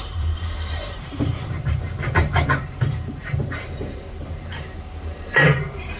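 Kitchen handling noises while working pelmeni dough: light scratches and taps, a cluster of small clicks about two and a half seconds in, and one sharp knock about five and a half seconds in, over a faint low hum.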